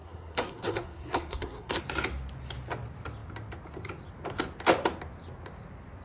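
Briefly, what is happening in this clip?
A string of irregular mechanical clicks and clacks from a small desktop machine being worked by hand.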